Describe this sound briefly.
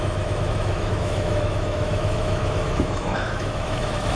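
A sailboat's inboard engine running steadily under way, a loud low hum with a few steady tones.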